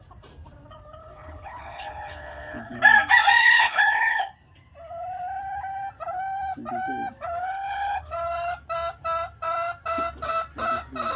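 Chickens calling: a rooster crows once, loud, about three seconds in, then a run of pitched calls follows, three drawn-out ones at first, then quickening into a rapid series of short repeated notes that stops near the end.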